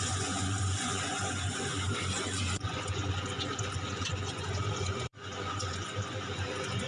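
Ridge gourd bajji sizzling steadily as they deep-fry in hot oil in a steel kadai, with a few light clinks of the steel ladle as they are stirred and lifted. The sound cuts out for an instant about four and a half seconds in.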